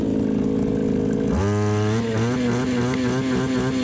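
Small two-stroke brushcutter engine running steadily at idle, freshly refuelled with a 25:1 petrol–oil mix. About one and a half seconds in, its note changes abruptly to a higher, wavering running speed.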